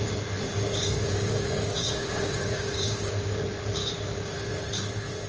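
Gas stove burner running with a steady low roar, with a light tick repeating about once a second.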